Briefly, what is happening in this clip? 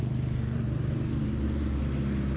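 A motor vehicle's engine, loud and close.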